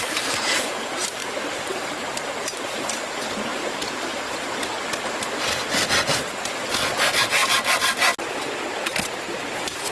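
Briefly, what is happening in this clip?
A hand tool working wood in fast, regular back-and-forth strokes, going on throughout.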